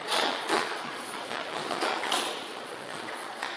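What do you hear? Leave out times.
Table tennis balls clicking against paddles and tables in a quick, irregular series of sharp ticks.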